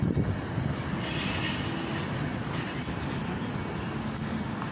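Steady city street background noise: a low traffic rumble with no distinct event standing out.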